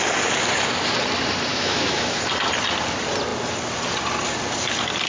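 Steady outdoor hiss of a ski slope, with a few short clicks about two seconds in and again near the end.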